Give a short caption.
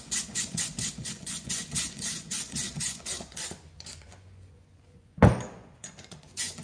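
Ratchet wrench on a long extension turning the cylinder-head nuts of a Peugeot Vivacity 3 scooter engine.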